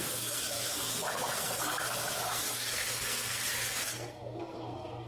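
Kitchen tap running into a sink as hands are washed under it. The water stops suddenly about four seconds in as the tap is turned off.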